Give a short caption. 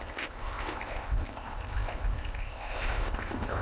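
Wind buffeting the microphone with a heavy rumble, over small waves lapping in shallow lake water.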